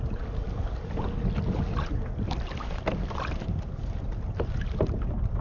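Wind buffeting the microphone on open water from a sea kayak, a steady low rumble, with a few faint scattered clicks and taps.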